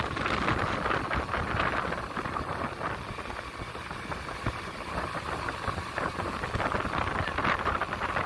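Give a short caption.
Wind buffeting the microphone on the deck of a tanker under way at sea, over a steady rush of sea and ship noise.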